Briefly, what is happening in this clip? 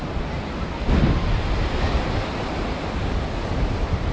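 Wind buffeting the microphone over the wash of ocean surf.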